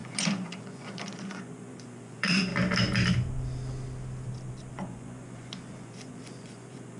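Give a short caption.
Scattered metallic clicks and clunks of steel parts and clamps being handled on a milling machine's rotary table.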